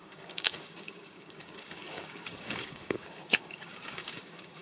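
Dry twigs and leaves rustling and crackling as a small bee comb is cut and pulled out of a bush, with a few sharp snaps or snips, the loudest three about a second in and around three seconds in.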